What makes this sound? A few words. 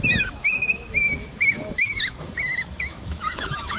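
wild dog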